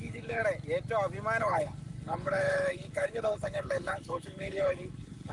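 A man talking over the steady, low, pulsing rumble of an idling engine.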